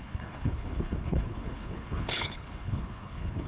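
Three sharp metallic clinks from a hand-thrown railroad switch stand as its lever and fittings are worked to line the switch, one near the start, one a little past halfway and one at the end.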